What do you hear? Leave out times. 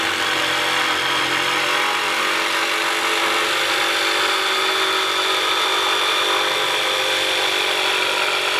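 DeWalt jigsaw running steadily, its blade cutting through a wooden plank.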